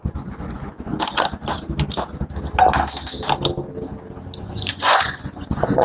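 Metal hand tools clicking and scraping against the timing-belt tensioner of a 1.4 HDi diesel engine as the belt is re-tensioned, in short irregular bursts.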